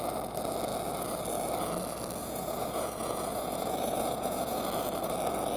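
Stick-welding arc crackling steadily as a 1/8-inch 6010 electrode runs the root pass on 2-inch pipe, with a steady low hum underneath.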